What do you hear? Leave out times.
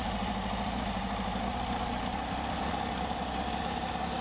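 Freshly overhauled Rotax 912 ULS flat-four aircraft engine running steadily on its first start after a new top end, with no propeller fitted and its air filters off. Its note shifts a few times as the carburettors are adjusted one at a time to synchronise them.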